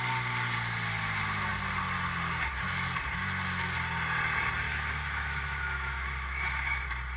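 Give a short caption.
Onboard sound of a sport motorcycle's engine at speed on a track, its pitch climbing and dropping again and again through gear changes and corners, with heavy wind noise.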